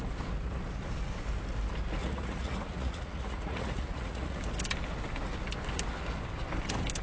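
Toyota 4Runner driving, heard from inside the cabin: a steady low rumble of engine and tyres, with light clicks and rattles in the second half.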